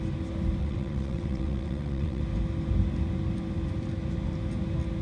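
Cabin noise of an Embraer 190 taxiing, heard inside the cabin: its GE CF34-10E turbofan engines at taxi power make a steady drone over a low rumble, with a couple of steady hums.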